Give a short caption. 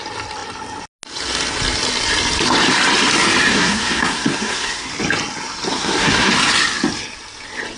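A wooden spoon stirring potato and beef curry in an aluminium pot while the thick sauce bubbles and sizzles, its last water cooking off during the frying stage.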